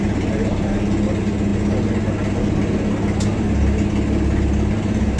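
Steady low hum of a running Alpha Laser micro laser welding machine, with a single sharp tick about three seconds in and a few more near the end.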